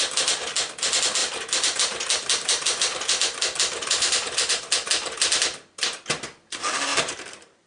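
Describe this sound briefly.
Smith-Corona Galaxie Deluxe manual portable typewriter being typed on fast: a dense, rapid run of typebar clacks with a few short pauses.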